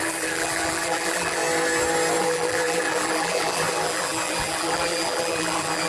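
Two handheld electric power sanders running steadily together, their motors humming under a hiss of abrasive sanding a car hood's paint down to bare metal.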